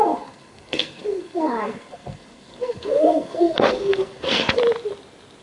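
A toddler babbling and making short wordless vocal sounds that slide up and down in pitch, with a sharp knock about three and a half seconds in.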